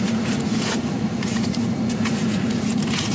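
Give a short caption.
Steady low hum of an idling car heard from inside its cabin.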